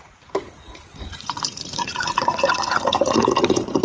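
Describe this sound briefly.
Thick strawberry juice being poured from a plastic jug through a funnel into glass bottles.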